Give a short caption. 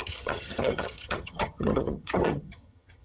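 Ratchet spanner clicking as the battery hold-down bolt is undone.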